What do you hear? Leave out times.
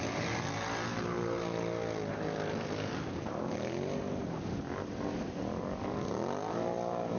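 ATV engines revving up and falling back again and again as the quads plough through shallow water, with the splash of spray thrown up by the tyres.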